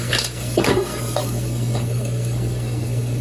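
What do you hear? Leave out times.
Food sizzling in a pan while it is stirred, with scattered clinks of metal utensils against the cookware over a steady low hum.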